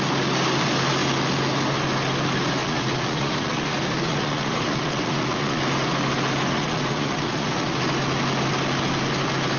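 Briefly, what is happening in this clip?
Helicopter in level flight heard from inside the cabin: loud, steady engine and rotor noise with a constant low hum underneath.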